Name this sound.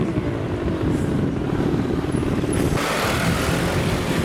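engine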